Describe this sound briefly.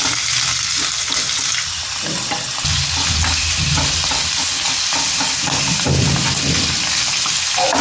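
Boiled peas and green capsicum sizzling in oil in a non-stick pan as their moisture cooks off, with a spatula scraping and knocking against the pan now and then as they are stirred.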